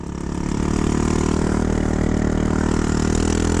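Straight-piped GY6 150cc four-stroke scooter engine in a Honda Ruckus, picking up revs over the first second and then running steadily.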